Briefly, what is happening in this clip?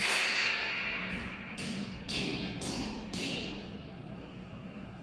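Exercise-notebook making machine cycling.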